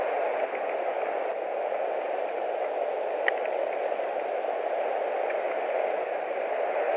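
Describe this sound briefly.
Steady rushing wind noise that swells and eases slowly.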